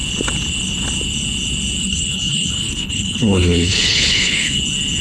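Crickets chirping through the night: a steady high trill with a quick pulsing chirp above it. A short voice sound about three and a half seconds in, and a few faint clicks of the net being handled near the start.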